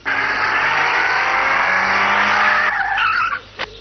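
A jeep's tyres skidding for about two and a half seconds, starting abruptly, as it brakes and pulls up; a short sharp click follows near the end.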